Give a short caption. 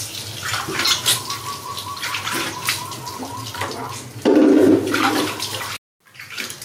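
Water splashing and dripping as a soapy newborn baby monkey is washed by hand over a plastic basin.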